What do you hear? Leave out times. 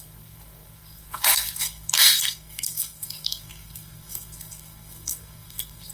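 Clear glitter slime being squeezed and stretched in the hands.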